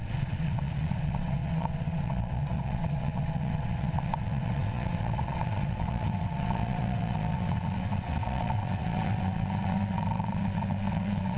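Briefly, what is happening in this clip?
Race-prepped 1994 Mazda Miata's 1.8-litre four-cylinder engine pulling hard at high revs, heard loud from inside the cabin, its pitch slowly rising.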